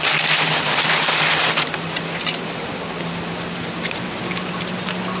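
Wooden-based wire rat traps being handled and set down on grass: a burst of rustling and light rattling for about a second and a half, then a few scattered clicks. A faint steady low hum runs underneath.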